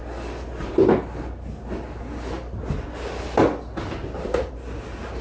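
Large cardboard TV box being moved by hand: scraping and rubbing, with two sharp knocks about half a second in and near the middle, and a lighter knock shortly after.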